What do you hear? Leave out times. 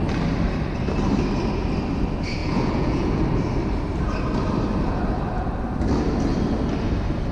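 Echoing ambience of an indoor tennis hall: a steady rumble with scattered short high squeaks and an occasional sharp knock.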